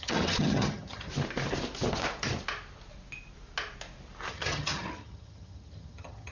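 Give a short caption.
Compressed-air blow gun blowing the chips out of a freshly tapped deep head-bolt hole in an aluminum engine block: a run of short spurts of air.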